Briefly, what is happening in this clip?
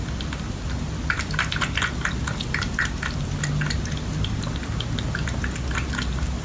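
A cat lapping water.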